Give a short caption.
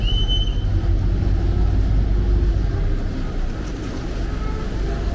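Chao Phraya express boat's diesel engine running with a low rumble and a steady throb as the boat docks at a pier.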